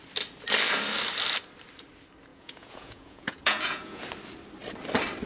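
Lawn tractor rear wheel turned by hand, turning the transaxle: light mechanical clicks and a soft gear rattle, with a few sharp knocks and a short burst of hiss about half a second in.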